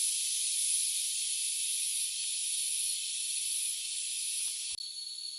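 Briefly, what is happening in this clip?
Dense, steady high-pitched drone of an insect chorus in tropical tree cover.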